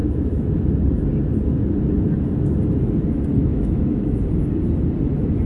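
Steady low rumble of engine and airflow noise inside the cabin of an Airbus A320 airliner in flight.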